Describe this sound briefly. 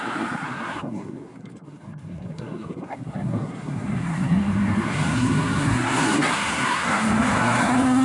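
Classic rally cars accelerating hard away on a tarmac stage, one car after another, with the engine note rising through the gears on each run. The sound breaks off abruptly a few times as the next car begins.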